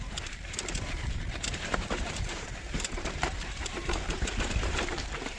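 Mountain bike riding down a dirt trail: tyres rolling over dirt and leaves under a steady low rumble on the camera's microphone, with frequent sharp clicks and rattles from the bike over bumps.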